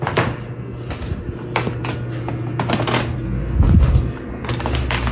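Light irregular clicks and ticks from old wooden floorboards being walked on, over a low steady hum. There is a dull thump about three and a half seconds in.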